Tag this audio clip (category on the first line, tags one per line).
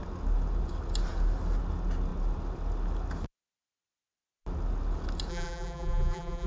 Sound effects > Objects / House appliances
Blue-brand
Blue-Snowball
close
lantern
lift
light
luminar
open
outdoor